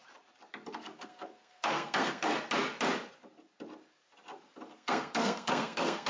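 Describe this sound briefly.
Steel hammer blows on a cut-down claw-hammer wedge driven under the edge of a car's front-guard panel. The blows come in six quick runs of about five to eight strikes each, with short pauses between the runs. The wedge is splitting the panel's spot welds apart.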